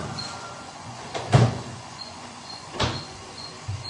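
Two sharp knocks about a second and a half apart, the first the louder, over a faint steady background hiss.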